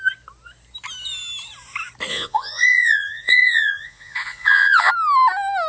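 A girl's high-pitched screaming and squealing: a run of shrill, wavering cries broken by short gaps, ending in a long wail that falls in pitch.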